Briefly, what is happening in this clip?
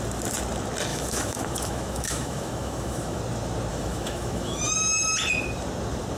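A knife cutting a section off a bamboo pole.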